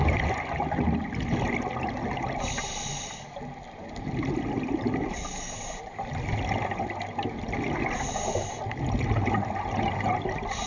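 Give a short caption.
Underwater sound of a scuba diver breathing through a regulator.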